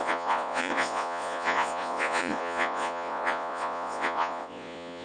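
Table-tennis ball clicking against the table and paddle in an irregular rally, a sharp click about every half second; the clicking stops about four and a half seconds in.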